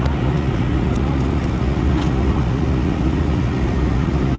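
Steady cabin noise of an airliner descending on approach: the underwing jet engine and rushing airflow, heard from inside the cabin at a window seat. There is one brief, sudden dropout about four seconds in.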